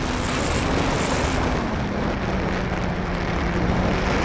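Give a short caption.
Onboard sound of an 800mm foam RC Corsair in flight: its motor and propeller running under loud wind rush.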